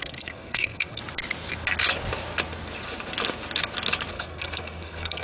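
Metal clicks and taps of a socket on an extension bar against the wheel nuts, as the nuts are spun on and snugged by hand on an alloy wheel. There are several sharp clicks in the first two seconds, then lighter scattered ticks.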